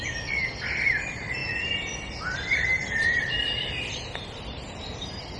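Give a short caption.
Songbirds singing at dawn, many short warbling and gliding phrases overlapping through the whole stretch over a low outdoor background.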